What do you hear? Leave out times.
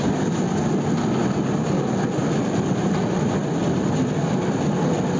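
Web offset newspaper printing press running, with a steady, loud mechanical running noise as the paper web feeds through its rollers.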